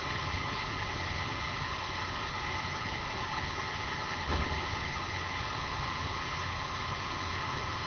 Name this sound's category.
Sound effects > Other mechanisms, engines, machines